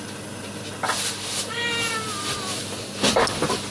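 A faint animal call, one drawn-out note sliding down in pitch, about two seconds in. It is followed near the end by a brief clatter of knocks, louder than the call.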